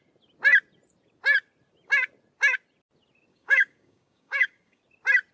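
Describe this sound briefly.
Pied avocet calling.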